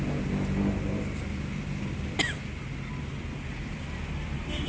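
A steady low mechanical hum, like a motor or engine running, with one sharp click about halfway through.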